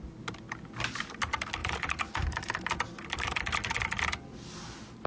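Rapid typing on a computer keyboard for about three and a half seconds, then a single separate key or click near the end.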